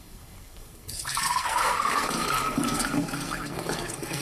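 Whey pouring in a steady stream from a ceramic bowl through a stainless steel funnel into a glass mason jar, starting about a second in.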